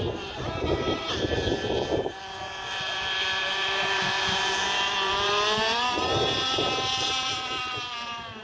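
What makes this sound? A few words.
RC boat engine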